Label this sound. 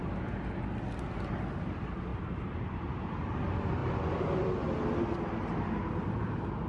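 traffic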